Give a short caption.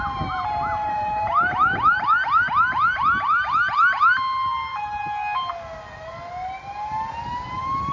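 Sirens of several fire engines on an emergency run: slow rising-and-falling wails overlap with stretches of fast yelping and a stepped two-tone hi-lo pattern.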